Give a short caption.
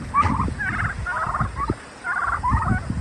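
Domestic turkeys gobbling over and over, one quick warbling call after another with little pause between them.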